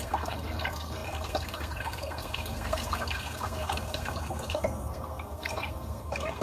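Water running and splashing in a kitchen sink as dishes are washed by hand. The flow drops away about four and a half seconds in, leaving a few drips and small splashes.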